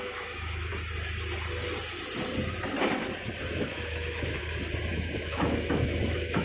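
Hitachi amphibious excavator on a pontoon undercarriage, its diesel engine running with a steady low hum. From a little under two and a half seconds in, irregular clanks and knocks join it as the machine works and moves in the water.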